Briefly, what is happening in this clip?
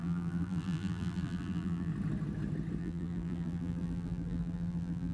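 Ford SVT Lightning's supercharged 5.4-litre V8 idling steadily.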